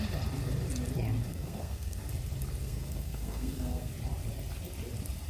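Battered jackfruit pieces deep-frying in hot oil in a wok: a steady, rain-like sizzle full of fine crackles as the batter bubbles.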